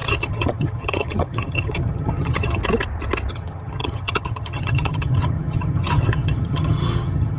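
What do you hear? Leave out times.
Irregular small metal clicks and clinks of an Allen key turning steel screws into a retrieval tool's guard, some with a short bright ring.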